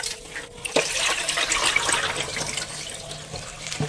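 Rinse water splashing and draining from a steel bowl of tapioca pearls into a stainless steel sink, with a few light clicks along the way.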